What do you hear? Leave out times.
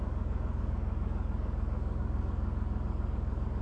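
Fishing boat's engine running with a steady low drone.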